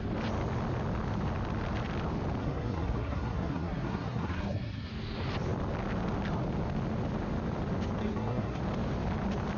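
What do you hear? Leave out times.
Heavy wind buffeting the microphone from a snowmobile running at speed over snow, with the sled's steady engine drone showing faintly under the wind at times. The wind eases briefly a few times.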